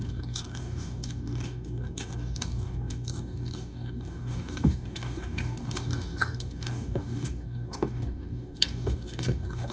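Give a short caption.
A toddler chewing a sandwich close to the microphone: irregular small wet clicks and smacks of the mouth, over a steady low hum.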